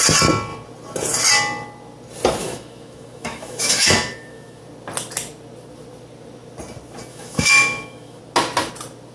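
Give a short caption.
A metal cookie scoop scraping and clinking against a stainless steel mixing bowl as it scoops out peanut butter cookie dough.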